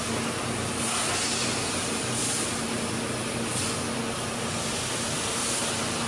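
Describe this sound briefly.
Steady machine hum with a low drone.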